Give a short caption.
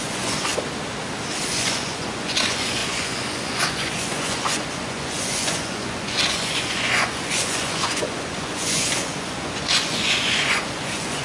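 Pages of a large photo book being turned by hand: repeated papery swishes and rustles, with small ticks as the paper is handled and settles.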